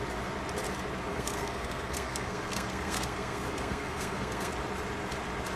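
Cabbage, carrot and onion sizzling on a hot foil-lined pan: a steady hiss with frequent small crackles and pops.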